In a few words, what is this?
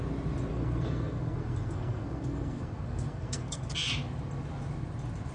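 parrot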